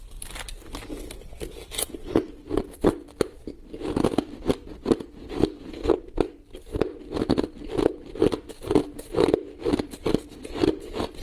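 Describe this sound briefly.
Crushed ice being chewed close to the microphone.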